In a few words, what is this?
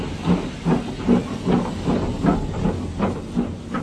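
steam locomotive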